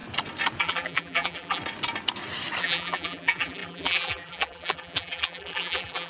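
Close-up eating sounds of roasted chicken eaten by hand: rapid wet mouth smacks and chewing clicks at an irregular pace, with a few louder sucking smacks near the middle.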